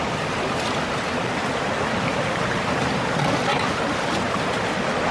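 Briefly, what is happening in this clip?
A mountain stream rushing over small rocky cascades, a steady even rush of water.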